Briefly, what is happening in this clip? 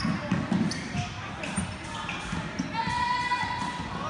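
Youth basketball game in an echoing gym: a basketball bouncing on the hardwood court and short sneaker squeaks. Players and spectators call out throughout.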